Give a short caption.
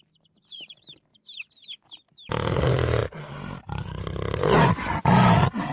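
Baby chicks peeping in short, high, falling chirps.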